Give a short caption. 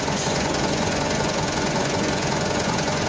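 Engine running steadily, an even mechanical drone that holds the same pitch and level throughout, supplying the hydraulic system that works the jack cylinder.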